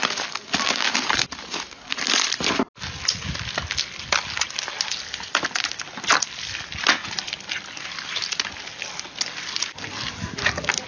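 Slime being stretched and squeezed by hand, making irregular sticky crackles, clicks and snaps. A thick red slime is pulled out of a bowl first; after a brief break about two and a half seconds in, a foamy pink slime is squeezed and pulled in gloved hands.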